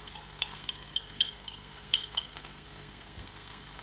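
Broccoli frying in oil in a pan, a steady faint sizzle, with scattered light clicks and scrapes of a wooden spatula scooping red pesto out of a glass jar.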